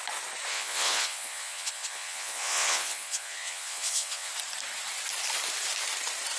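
Bamboo-grass leaves rustling and brushing in short bursts as a hand pushes through them, loudest about two and a half seconds in, with scattered small clicks. Behind it runs a steady high insect chirring.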